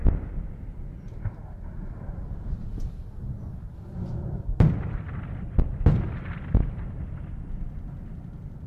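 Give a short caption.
Battlefield artillery explosions.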